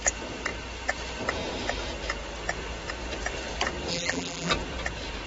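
Car turn-signal indicator ticking steadily, a little over two ticks a second, over the low hum of the engine and road inside the cabin.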